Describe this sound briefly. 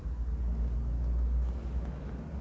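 A low, steady rumble with faint rustling of cloth and thread as cross-stitches are worked by hand into Aida fabric in an embroidery hoop.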